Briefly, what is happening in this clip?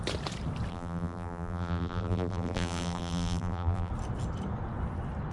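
A steady low rumble.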